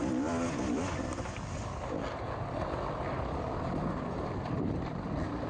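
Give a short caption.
Off-road dirt bike engine revving, its pitch rising and falling again and again as the throttle is worked.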